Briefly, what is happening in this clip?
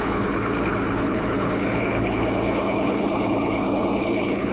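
Fishing boat's engine running steadily, a constant hum.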